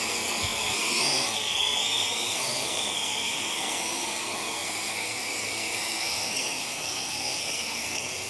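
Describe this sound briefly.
Parrot AR Drone quadcopter in flight: the high whine of its four electric motors and propellers, wavering up and down in pitch as it holds and shifts position.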